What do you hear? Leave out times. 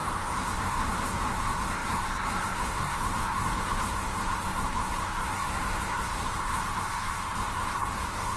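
Car recorded from inside by a dashcam: low road and engine rumble fades away as the car slows to a stop and comes back as it pulls away again, under a steady hiss that runs throughout.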